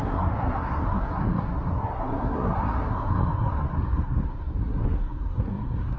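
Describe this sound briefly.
Wind rumbling on the microphone while riding, as a car passes close alongside.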